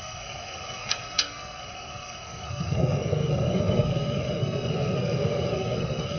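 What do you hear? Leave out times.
Camping lantern burning with a faint, steady hiss, broken by a few sharp clicks or pops.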